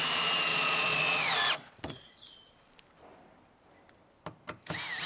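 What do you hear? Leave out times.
Cordless drill driving screws through an OSB floor sheet.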